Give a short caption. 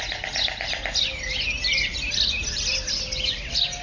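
Small birds chirping.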